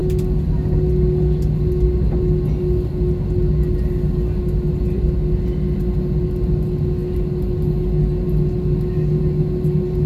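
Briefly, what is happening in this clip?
Airbus A321 cabin noise on the ground after landing: the jet engines run near idle with a steady whine that drifts slowly lower, over a low rumble of the aircraft rolling along the pavement.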